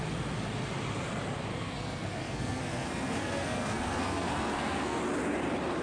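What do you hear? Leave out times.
Heavy trucks and a bus passing one after another on a hill road: diesel engines running steadily, with tyre and traffic noise.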